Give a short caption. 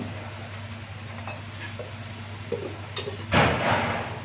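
Metal kitchen utensils clattering and clinking against a kadhai and dishes while puris are fried.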